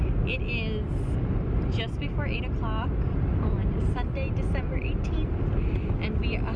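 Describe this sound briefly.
A woman talking inside a moving car, over a steady low road-and-engine rumble in the cabin.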